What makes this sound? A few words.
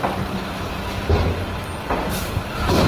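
garbage truck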